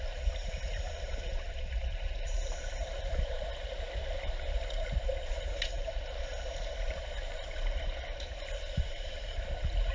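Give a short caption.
Muffled underwater pool sound: scuba divers' regulator exhaust bubbling over a steady hum.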